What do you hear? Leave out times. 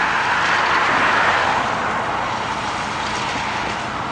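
Road traffic.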